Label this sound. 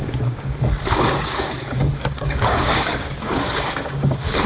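wind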